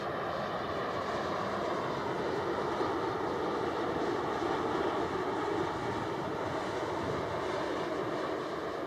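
Boeing 787-8 airliner's Rolls-Royce Trent 1000 turbofans on landing approach: a steady jet rumble with a faint whine, growing to its loudest around the middle and then slowly fading as the aircraft passes and moves away.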